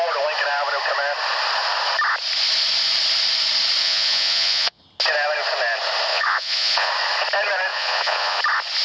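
Fire-department two-way radio traffic heard through a scanner: thin, muffled voice transmissions that are hard to make out, over a constant static hiss. The channel drops out briefly about four and a half seconds in, and then another transmission comes through.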